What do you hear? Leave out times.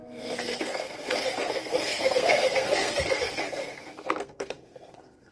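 Large plastic toy jeep being handled and its wheels turned: sharp plastic clicks and knocks.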